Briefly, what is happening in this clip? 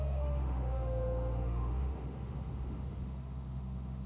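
Heavy diesel engine of earth-moving machinery running hard and steadily, with a faint whine that slides in pitch.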